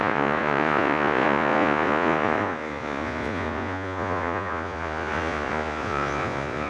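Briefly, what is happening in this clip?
Yamaha Super Ténéré motorcycle being ridden, with heavy wind noise on the microphone.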